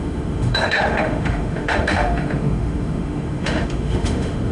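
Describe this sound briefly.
Scattered clicks and knocks of a bark-edged log section being handled and fitted onto a wood lathe that is not running.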